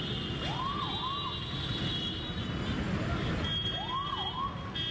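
A wailing, siren-like tone that swoops up, dips and rises again before falling, heard twice about three seconds apart, over steady traffic noise.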